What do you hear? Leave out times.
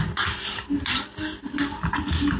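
Fork clicking and scraping against the bowl in quick, irregular taps while mashing and mixing potato salad of boiled potatoes, eggs and mayonnaise.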